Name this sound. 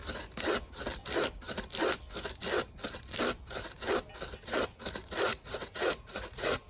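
hand saw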